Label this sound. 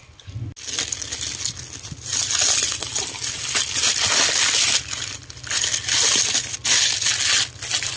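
plastic bag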